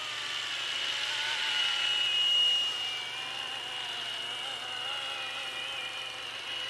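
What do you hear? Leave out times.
Electric RC helicopter flying, its motors and rotors giving a steady high whine over a wavering rotor hum.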